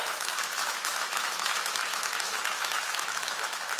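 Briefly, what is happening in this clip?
Congregation applauding, a dense patter of many hands clapping that slowly dies down.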